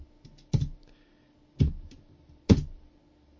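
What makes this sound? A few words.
computer keyboard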